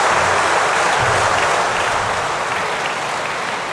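Large audience applauding, the applause slowly dying down.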